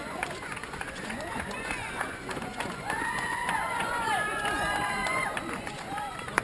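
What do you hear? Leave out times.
Many runners' footsteps slapping on the asphalt road as a pack streams past.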